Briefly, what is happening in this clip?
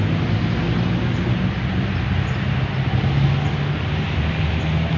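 Steady hum and hiss of nearby road traffic, with engine rumble rising and falling.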